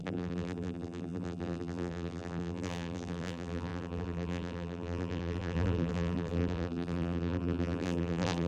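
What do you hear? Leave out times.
Ride inside a MAZ 105.065 articulated diesel city bus on the move: a steady engine and road drone whose pitch slowly rises and falls, with scattered clicks and rattles from the body and fittings.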